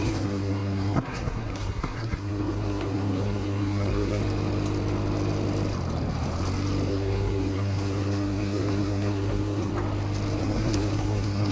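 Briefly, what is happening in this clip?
Off-road go-kart's small engine running under steady throttle, heard from the driver's seat over the rush of tyres and wind.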